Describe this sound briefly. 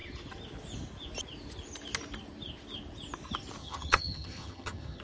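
Plastic toy vehicle parts being handled and knocked together.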